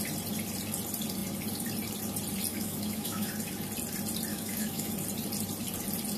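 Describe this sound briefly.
Reef aquarium water circulating: a faint, steady trickle with small drips and splashes over a low hum, unchanging throughout.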